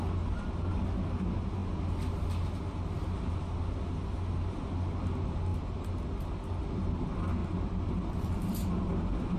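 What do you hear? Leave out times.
Demolition excavator's diesel engine running with a steady low rumble, muffled through a window pane, with a few faint knocks as it breaks up the concrete viaduct deck.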